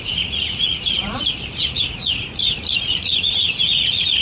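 Hundreds of young chicks peeping together: a dense, steady chorus of high, overlapping chirps. A brief lower rising call cuts through about a second in.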